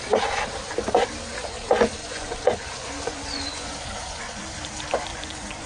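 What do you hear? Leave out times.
Steady faint trickle of running water, with short high descending bird chirps now and then.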